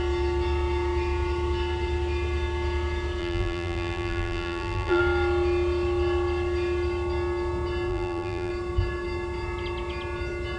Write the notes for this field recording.
We traveled go for a vacation Abkhazia. They took a part of a cozy home. Next to us was a monastery. His sounds are always please us. Recored with a Zoom H2.